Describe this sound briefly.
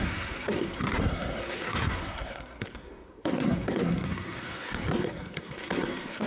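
Aerial fireworks going off in a string of sharp bangs, several coming close together, with crackling between them.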